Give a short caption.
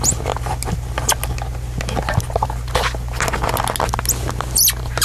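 Handling noise from a camera and tripod being moved and adjusted: irregular clicks, small knocks and fabric rustling, over a steady low hum.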